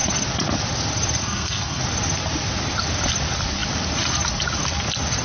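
A few short, sharp clicks and crackles as crispy flour-fried fish is torn apart by hand over a metal tray, against a faint, repeated high chirping in the background.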